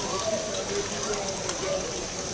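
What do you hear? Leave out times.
Continuous rattling clatter of many small plastic balls running through LEGO Great Ball Contraption modules, with small clicks from their geared mechanisms. Voices of a crowd chatter underneath.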